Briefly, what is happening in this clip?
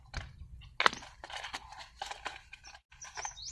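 Scissors cutting through a thin plastic cup lid: a series of quiet, short crunching snips, with plastic cup handling among them.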